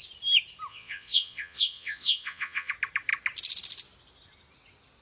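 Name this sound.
bird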